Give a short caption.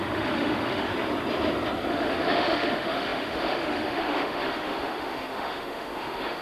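Embraer E190-E2 regional jet with geared turbofan engines passing on its landing: a steady rush of engine noise with a faint high whine that drifts slightly lower.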